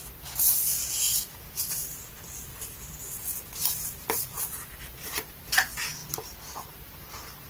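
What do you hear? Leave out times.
Paper sticker sheets and cards handled by hand, with the crinkle of a clear plastic sleeve.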